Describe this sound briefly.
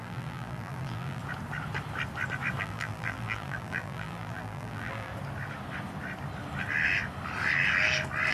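A group of domestic ducks quacking.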